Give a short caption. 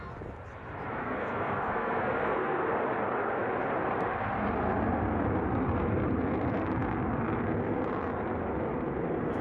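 Avro Vulcan XH558's four Rolls-Royce Olympus jet engines heard from the ground as the bomber flies past.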